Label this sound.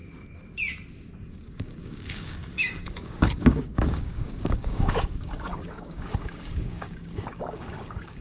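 heron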